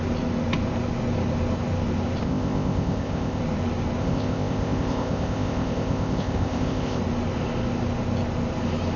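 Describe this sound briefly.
A steady low hum of running machinery or electrical equipment.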